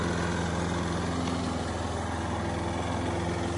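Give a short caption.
2005 Toro Super Recycler walk-behind mower's small single-cylinder engine running at a steady speed, its first run after sitting since the fall.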